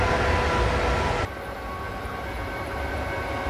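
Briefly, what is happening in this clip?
Train running sounds: a steady rumble with a whine on several pitches.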